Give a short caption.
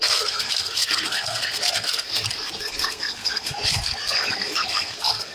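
Dense crackling and rustling of hedge branches and bramble cuttings being pulled and handled, full of small snaps and clicks.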